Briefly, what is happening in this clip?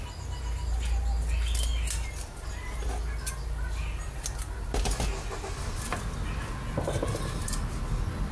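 Hands handling and fitting pieces of taped corrugated cardboard: scattered rustles, taps and small clicks.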